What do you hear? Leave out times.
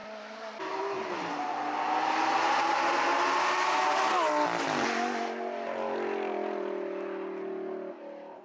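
Race cars accelerating hard at full throttle and passing close by, three in turn, the engine note climbing between quick upshifts and dropping as each car goes past.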